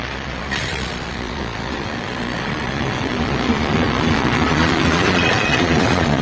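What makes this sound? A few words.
vehicle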